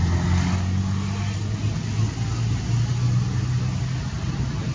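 A steady low mechanical drone, like an engine running at idle, that rises a little in pitch about two seconds in.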